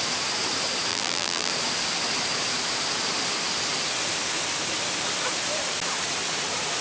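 Steady rushing of a waterfall and stream, with a thin steady high-pitched drone over it that stops about halfway through.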